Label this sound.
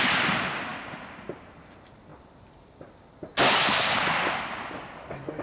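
rifle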